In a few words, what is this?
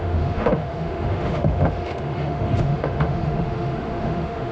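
arc welder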